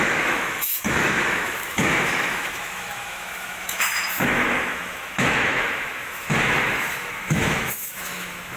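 Sharp strikes on steel in a metal workshop, roughly one a second, each trailing off in a hiss over most of a second.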